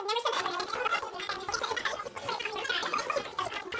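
A person's voice making rapid, garbled, unintelligible vocal sounds, running on without clear words after about half a second.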